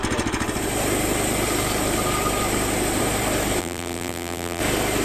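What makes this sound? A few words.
sawmill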